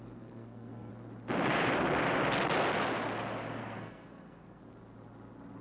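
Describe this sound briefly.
Heavy aerial bomb explosions in a series.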